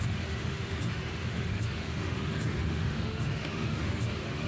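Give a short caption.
A car's engine running and its tyres on a flooded, wet road, heard from inside the cabin as a steady low rumble with an even hiss of water.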